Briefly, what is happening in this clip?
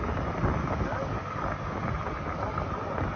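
Moving golf cart: wind buffeting the microphone over the cart's running motor and tyres on the paved path, with a faint steady whine.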